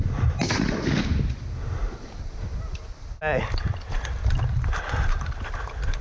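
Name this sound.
goose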